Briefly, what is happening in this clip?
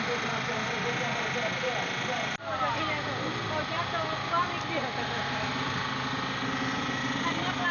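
Portable petrol generator running at a steady speed.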